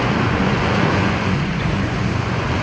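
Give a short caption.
A motor engine running steadily with a low, even hum. A few brief faint high-pitched sounds come now and then.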